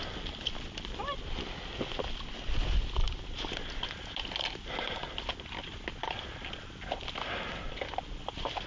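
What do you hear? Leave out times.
Footsteps and rustling through leaves and brush as people and leashed dogs walk a forest trail.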